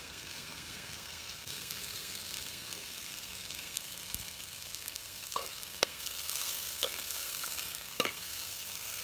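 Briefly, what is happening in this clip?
Mushrooms sizzling in a steel wok as they are stir-fried, with the metal ladle scraping and clinking sharply against the pan at irregular moments.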